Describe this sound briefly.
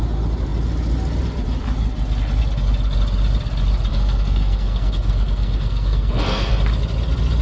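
1978 Chevrolet C65 grain truck engine idling steadily, heard close at the open engine bay.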